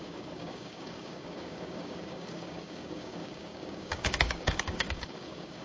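A faint low hum, then about four seconds in a quick run of fast computer-keyboard typing, a rapid string of key clicks lasting about a second.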